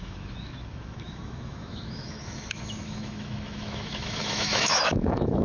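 Electric motor of an LRP Shark 18 RC car whining and climbing in pitch as the car speeds up toward the camera, loudest as it passes close about four and a half seconds in. After a cut, loud rustling and knocking handling noise follows near the end.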